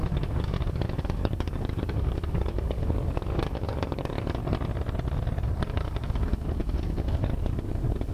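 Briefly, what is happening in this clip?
Falcon 9 rocket's nine Merlin engines during ascent, heard from a distance: a steady deep rumble laced with dense crackling.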